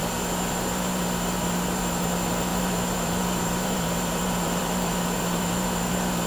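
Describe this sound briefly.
Outdoor heat pump condensing unit running with a steady low hum from its compressor and fan.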